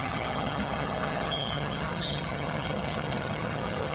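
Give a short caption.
Caterpillar D4 crawler dozer's diesel engine running steadily while it pushes dirt, its pitch dipping and rising a few times as the blade takes and sheds load.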